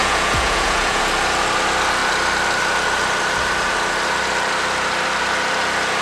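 Chevrolet Tornado's four-cylinder petrol engine idling steadily, with a faint steady high whine over it.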